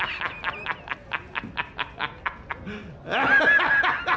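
A man laughing hard: quick, even 'ha-ha-ha' pulses about five a second, breaking into a louder, longer high-pitched cackle a little past three seconds in.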